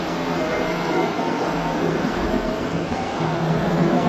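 A steady mechanical drone: a constant low hum with a noise bed, like a running engine or large machine, holding level throughout.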